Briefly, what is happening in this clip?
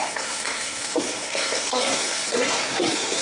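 Spatula scraping and tossing fried rice in a metal wok over a light sizzle of frying.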